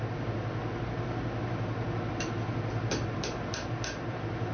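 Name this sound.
hammer on anvil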